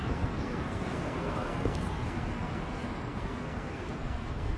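Outdoor urban background noise: a steady low rumble of the street, with no distinct event standing out.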